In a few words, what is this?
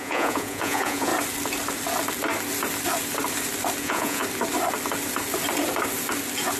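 stirring pan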